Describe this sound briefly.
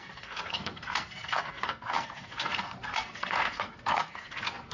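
Wooden fly-shuttle handloom clacking as the weaver works it.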